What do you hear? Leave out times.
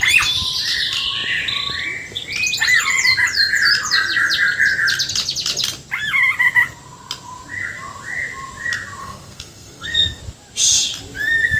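Bornean white-rumped shama (murai batu Borneo) singing in its cage: a run of short, quick whistled phrases repeated over and over.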